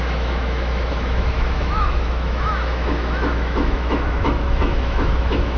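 Shipyard ambience at a dry-docked ship under hull repair: a steady low rumble with a faint steady hum. About two seconds in come a few short chirps, then a quick run of short knocks, several a second, for about three seconds.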